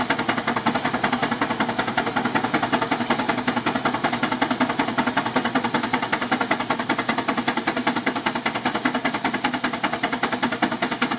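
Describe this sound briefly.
Advance steam traction engine working hard under load on a dynamometer: a steady, rapid run of sharp exhaust chuffs from the stack.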